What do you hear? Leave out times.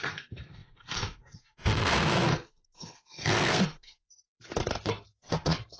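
A cardboard shipping box being torn open by hand: packing tape and cardboard ripped in a series of irregular rips, cracks and knocks.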